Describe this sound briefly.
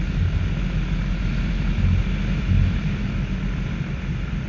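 Paramotor engine and propeller running steadily in low, level flight.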